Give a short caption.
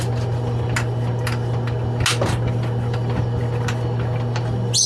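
A pet bird gives two short, high chirps in quick succession over a steady low hum.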